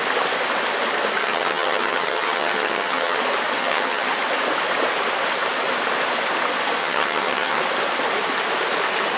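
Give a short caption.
Shallow forest creek running over stones and small rapids, a steady rushing and burbling of water.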